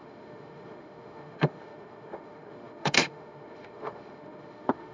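A few light clicks and taps of a bare laptop motherboard being handled and shifted on a silicone work mat, the loudest a quick double click about three seconds in.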